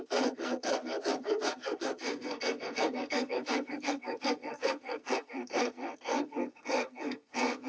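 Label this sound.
coping saw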